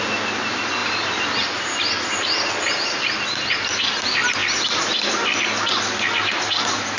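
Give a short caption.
Outdoor daytime ambience of many birds chirping and singing in quick, short calls over a steady high insect drone.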